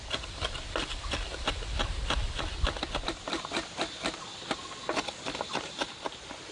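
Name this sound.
insects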